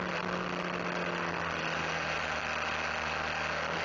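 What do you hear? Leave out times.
Suzuki V-Strom 650's 645 cc V-twin engine running at a steady road speed, heard from a bike-mounted camera under a constant rush of wind.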